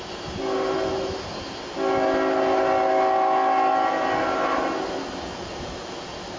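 CN diesel locomotive's air horn sounding a short blast, then a long, louder blast that fades away, as the train nears a grade crossing. Under the horn runs the low rumble of the approaching train.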